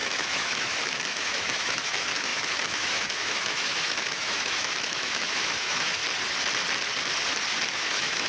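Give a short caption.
Steady rain falling outdoors: an even, unbroken hiss of raindrops with no letup.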